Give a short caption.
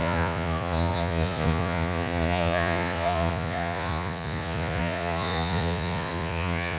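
Basketball game in a large gym: spectators' and players' voices echo in the hall, with a basketball bouncing on the hardwood court.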